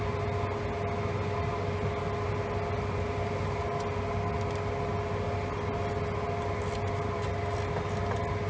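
Steady cockpit noise of a twin-engine business jet in flight: airflow and engine hum with a thin, steady whine running under it. The aircraft is flying on one engine after a bird strike shut down the right engine.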